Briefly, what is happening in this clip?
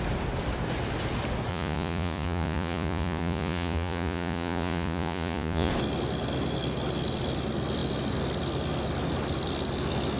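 Steady engine drone of a boat under way, with water rushing past and wind buffeting the microphone.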